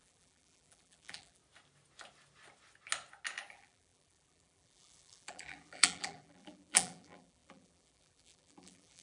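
Scattered metallic clicks and clinks as a brass ceramic-disc tap spindle and an adjustable wrench are handled and the wrench is fitted onto the spindle in the wall. The sharpest knocks come in a cluster about five and a half to six and a half seconds in.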